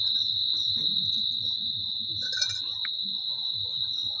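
Crickets trilling in a steady, continuous high-pitched drone. A short clatter sounds about halfway through.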